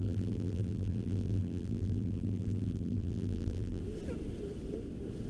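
Motorboat engine running under way, a steady low hum with wind and water rush over the hull. The hum drops away about three seconds in, leaving the rushing noise.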